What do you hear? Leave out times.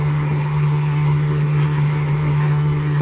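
A steady low hum over a faint even hiss, unchanging throughout, with a few faint ticks.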